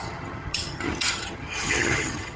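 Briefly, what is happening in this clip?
Slurping sips of milk tea drunk straight from a bowl.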